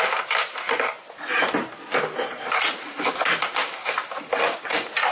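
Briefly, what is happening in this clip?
Irregular clicks, taps and clatter of hands working on a lathe: handling 3D-printed plastic parts and cables, and plugging in cable connectors.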